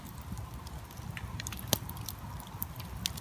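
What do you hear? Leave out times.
Wood campfire crackling, with sharp irregular pops and snaps over a low steady rumble.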